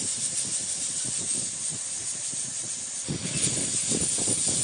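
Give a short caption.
Sandblasting gun hissing steadily as it blasts rust off a steel sword blade.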